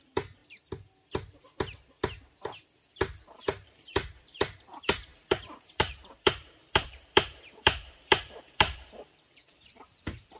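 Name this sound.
chopping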